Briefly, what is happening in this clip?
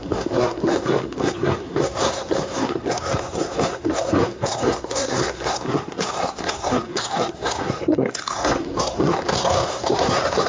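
Shaved ice crunching as it is bitten and chewed close to a clip-on microphone, a dense run of crunches with no break.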